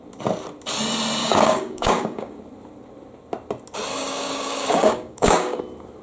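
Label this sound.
cordless drill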